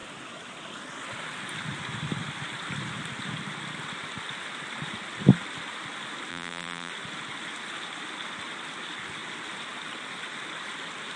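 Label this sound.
flowing water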